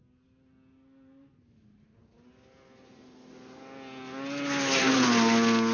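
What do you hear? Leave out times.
1970 Mazda RX2 rally car's rotary engine at race pace.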